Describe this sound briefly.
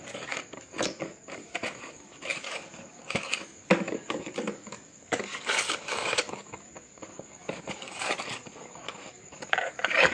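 Irregular taps, knocks and scrapes of a cardboard Tetra Pak juice carton being handled and knocked against a hard floor by a baby.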